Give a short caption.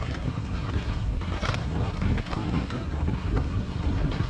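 Wind buffeting the microphone of a mountain bike on the move down a dirt singletrack, with tyres rolling over dirt and stones and frequent knocks and rattles from the bike over bumps.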